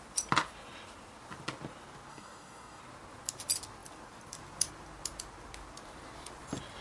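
Light metallic clicks and ticks as the brass levers and steel parts of a Ross 600 series lever safe lock are handled and fitted back into the lock body. The clicks are scattered and irregular, a little louder about half a second in and about three and a half seconds in.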